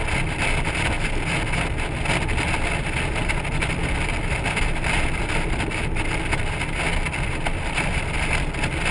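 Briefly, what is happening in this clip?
Honda Gold Wing motorcycle and its trailer cruising at highway speed: a steady rush of wind and road rumble, with wind noise on the microphone.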